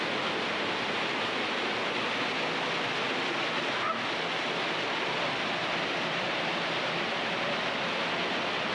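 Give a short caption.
Small waterfall pouring through a narrow sandstone slot and splashing into a pool close by: a loud, steady rush of falling water.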